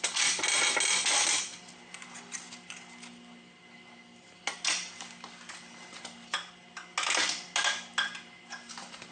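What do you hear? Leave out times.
Aluminum pieces being handled against a steel vise and a steel welding table.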